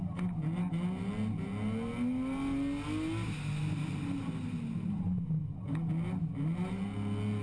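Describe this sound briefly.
Rear-wheel-drive BMW E30's engine revving hard and easing off again and again as the car is driven flat out round a cone course.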